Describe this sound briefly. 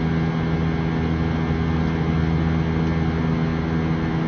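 Airbus A319 jet engines and airflow heard inside the cabin in flight: a steady drone with several constant hum tones over an even rush of noise.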